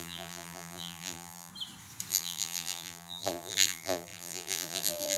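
Chickens clucking nearby: short rising chirps, then a longer held call near the end. A few sharp clicks come between the calls.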